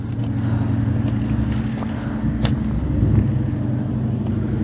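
Road traffic: motor vehicle engines running in a steady low rumble that swells slightly about three seconds in, with a single faint click midway.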